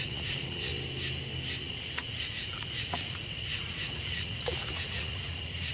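Night chorus of crickets and other insects: a steady high trill with pulsing calls about three times a second, over a low steady hum, with a few faint clicks.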